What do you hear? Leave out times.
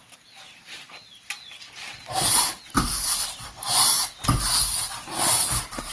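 Firewood being gathered and handled.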